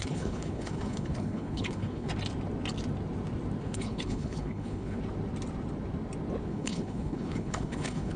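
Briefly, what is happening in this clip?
Close-up chewing and mouth sounds of a man eating barbecue pulled pork.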